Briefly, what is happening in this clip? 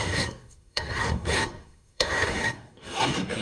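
Hand files rasping on the rough, sandblasted cast-metal body of an antique tap wrench held in a vise, a round file worked into an opening and a flat file along an arm.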